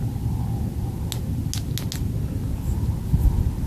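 Four faint, sharp clicks, one about a second in and three in quick succession around two seconds: the Klarus 360X3 flashlight's secondary switch being pressed to cycle up through its brightness levels.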